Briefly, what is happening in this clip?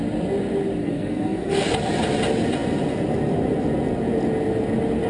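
A truck's engine and tyre noise heard from a camera mounted on the truck's side, the engine pitch rising and falling as it speeds up and slows.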